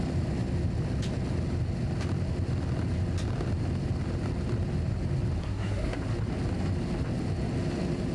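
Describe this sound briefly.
Cabin noise inside an Airbus A321-200 taxiing: a steady low rumble of the idling jet engines and cabin air, with a faint steady hum and a few light clicks.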